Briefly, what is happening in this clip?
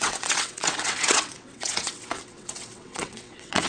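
Foil trading-card pack wrappers crinkling and tearing as the packs are handled and ripped open, with some cardboard box handling, in a run of irregular rustles and rips.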